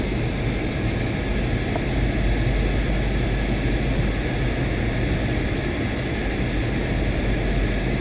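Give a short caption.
Steady drone of a Boeing 757-200's engines and rushing airflow heard inside the passenger cabin, a constant low hum and broad noise with no changes.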